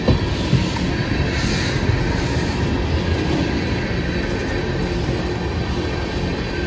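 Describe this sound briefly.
Freight train rolling past, a steady rumble of wheels on rail with a thin, steady high squeal from the wheels.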